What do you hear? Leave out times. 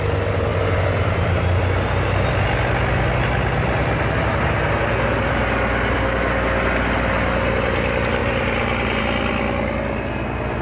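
Heavy military vehicle engines running steadily, with a few slow rises and falls in pitch.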